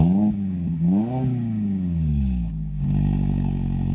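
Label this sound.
car exhaust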